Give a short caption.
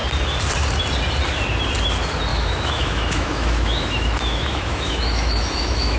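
Small birds chirping and calling in short repeated phrases over a steady low rumble and hiss, with a few faint clicks.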